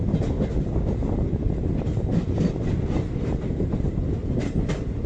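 Moving passenger train heard from an open coach doorway: a steady, loud rumble of wheels on the rails, with a few sharp clicks, some in pairs, as the wheels cross rail joints.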